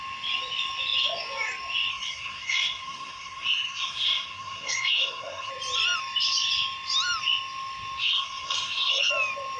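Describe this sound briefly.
Month-old kittens mewing, short high-pitched cries over and over.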